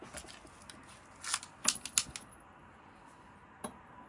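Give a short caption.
Small gas candle lanterns being handled and lit: sharp clicks and light clinks of glass chimneys and metal fittings, a dozen or so scattered through.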